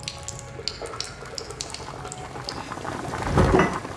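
A urine stream splashing into a urinal, with scattered drip-like splashes and a louder rush near the end.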